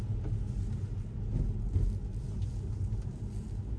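Steady low road rumble of a Tesla's tyres on a wet road, heard inside the cabin.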